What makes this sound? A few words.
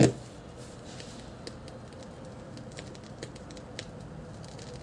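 turntable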